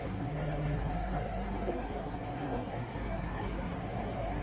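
Class 66 diesel freight locomotive, with its two-stroke V12 engine, idling while it stands at the platform. It gives a steady low rumble with a constant high hum over it.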